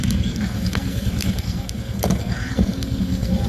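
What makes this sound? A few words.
engine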